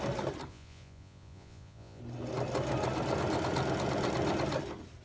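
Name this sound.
sewing machine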